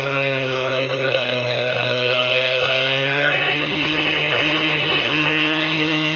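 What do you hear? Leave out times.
100cc two-stroke kart engine, direct drive with no clutch, running hard around a track. Its revs drop several times as the kart slows for corners and climb again on the straights.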